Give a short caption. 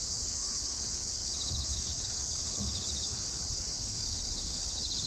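Steady high-pitched insect chorus.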